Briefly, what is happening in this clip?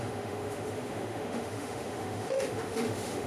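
Steady hum of a running oven, with scattered sharp kitchen clinks and knocks in small clusters.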